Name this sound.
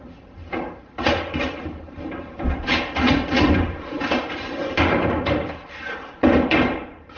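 wood scraping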